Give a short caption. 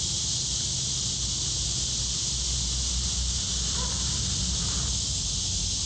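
Steady, high-pitched chorus of insects such as crickets, with a low rumble beneath.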